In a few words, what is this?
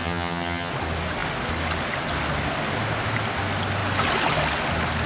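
river water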